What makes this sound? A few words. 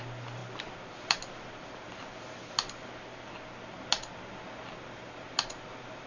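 computer mouse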